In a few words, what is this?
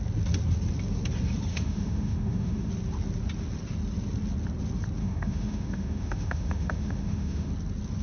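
rain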